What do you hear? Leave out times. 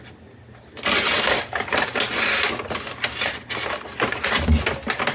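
Brown paper bag rustling and crinkling as it is handled, in quick irregular crackles.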